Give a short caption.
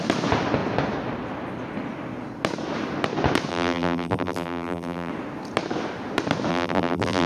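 Fireworks display: many aerial shells bursting with sharp bangs in quick, irregular succession over a continuous dense din of further bursts.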